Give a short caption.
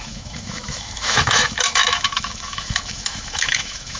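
Cracked walnut shells clicking and scraping against a metal plate as the kernels are picked out by hand, in irregular light clicks.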